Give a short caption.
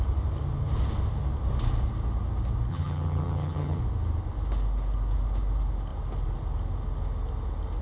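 Double-decker bus's Cummins L9 six-cylinder diesel engine heard from inside on the upper deck as the bus pulls away from a junction.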